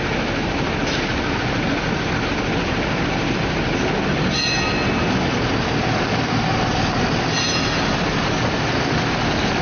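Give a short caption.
Milan 'Ventotto' Peter Witt tram no. 1859 rolling slowly along street rails: a steady low rumble.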